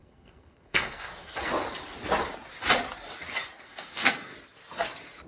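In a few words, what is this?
scraping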